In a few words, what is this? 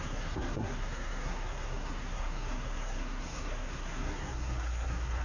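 bus engine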